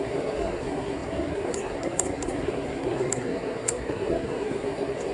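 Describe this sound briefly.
Steady rolling noise from a RadMini electric fat-tire bike riding slowly on concrete, with faint scattered clinks and ticks from the bike's rattling parts.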